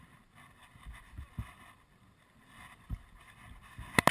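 Light water and wind noise with a few low knocks, then a quick burst of sharp clicks and splashes near the end.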